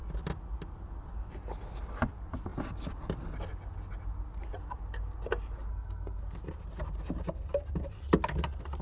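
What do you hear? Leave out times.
Plastic tail-light bulb holder being handled and pressed into the rear lamp housing: scattered short clicks, taps and rattles of hard plastic, with a low steady rumble underneath.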